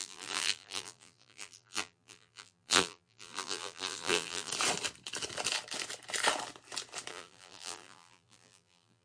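Foil wrapper of a 2011 Donruss Elite Extra Edition baseball card pack being torn open and crinkled by hand: dense crackling with two sharp snaps about two and three seconds in, dying away near the end.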